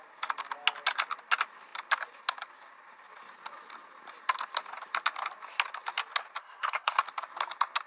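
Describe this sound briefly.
Typing on a keyboard: fast, irregular key clicks in runs, with short pauses between them.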